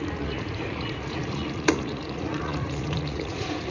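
Thick brinjal curry simmering in a metal pot while a ladle stirs it, with a wet bubbling, stirring sound over a low steady hum, and one sharp knock about two seconds in.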